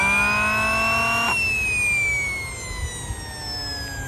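A model kerosene turbine in an RC helicopter, in its post-flight cool-down cycle. The starter motor spins the turbine up with a rising whine, then cuts out about one and a half seconds in. The turbine then coasts down, its whine falling slowly in pitch.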